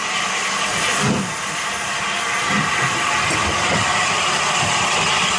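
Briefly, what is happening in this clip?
SR U Class 2-6-0 steam locomotive No.1638 moving off slowly with a steady loud hiss of steam from its open cylinder drain cocks.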